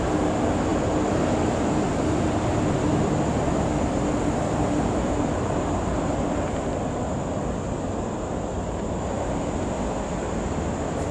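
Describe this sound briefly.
Siemens ER20 diesel-electric locomotive passing by.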